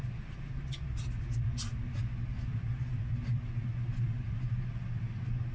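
Crispy chicharon bulaklak (deep-fried pork intestine) being chewed, a few short sharp crunches over a steady low hum.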